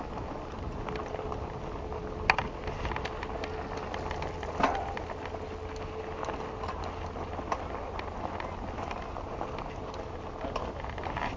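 Mountain bike rolling slowly over loose gravel: steady tyre noise with scattered small clicks and rattles from the bike, and two sharper knocks about two and a half and four and a half seconds in. A faint steady tone runs through the middle.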